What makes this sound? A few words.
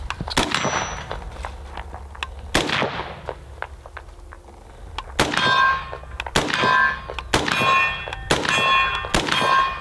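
rifle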